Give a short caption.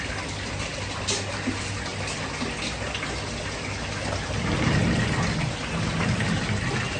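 Water pouring steadily from pipes into a live king crab holding tank, a constant splashing rush.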